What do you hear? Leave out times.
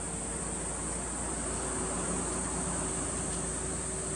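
Steady mechanical hum: a constant low drone with a few fixed tones over an even hiss, unchanging throughout.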